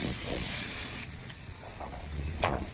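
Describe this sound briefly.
Passenger train's wheels squealing in a thin, steady, high-pitched tone as the train rolls slowly almost to a halt along the platform, with irregular low knocks and clanks from the running gear.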